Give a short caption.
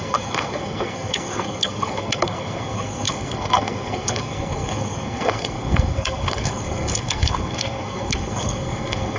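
Scattered sharp clicks and crackles from eating grilled lizards off a wooden skewer, at uneven intervals.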